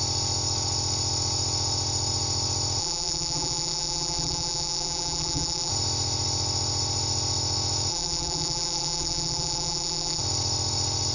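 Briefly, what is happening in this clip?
Compressor nebulizer running steadily with its mask held to the face: a constant low motor hum under a high hiss of the misting air.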